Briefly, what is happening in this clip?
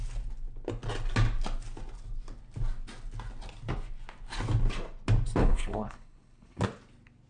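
Plastic shrink wrap being cut and torn off sealed hockey card boxes, with irregular crinkling and rustling and a few sharp tears. Now and then a box thunks on the table.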